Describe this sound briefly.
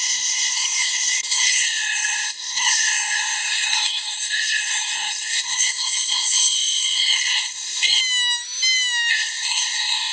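Compact trim router running with a high, steady whine.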